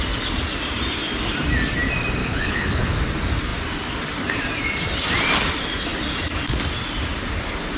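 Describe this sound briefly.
Woodland birds chirping and singing over a steady low background.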